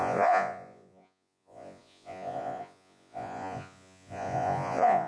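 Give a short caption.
Two dogs play-fighting.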